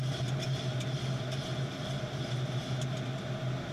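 Steady flight-deck noise of a Boeing 737-800 in flight: a constant low hum with an even rush of air over it, and a few faint clicks.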